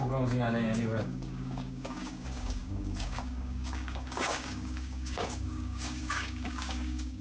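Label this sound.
voice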